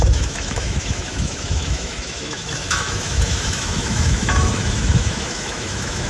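Fish sizzling in a pot of hot oil on a propane burner as pieces are lowered in with metal tongs, a steady frying hiss. The tongs click against the pot twice, with a short metallic ring.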